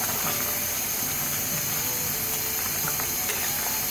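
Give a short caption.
Curry boiling in a pan on a gas stove: steady bubbling and crackling with a constant hiss.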